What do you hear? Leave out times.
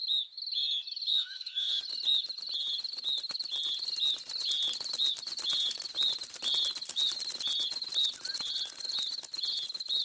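Insect chirping, cricket-like, repeating in a steady, even rhythm.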